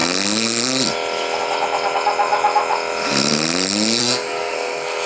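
A man snoring: two long snores about three seconds apart, each rising in pitch with a raspy hiss, and a faint flutter of breath between them.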